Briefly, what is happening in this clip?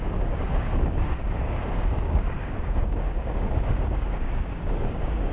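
Strong wind buffeting the camera microphone, a loud, uneven low rumble.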